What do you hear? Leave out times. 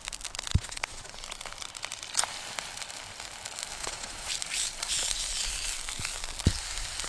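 Steak sizzling in a cast-iron Dutch oven lid over a small wood-burning camp stove: a steady frying hiss with scattered crackles.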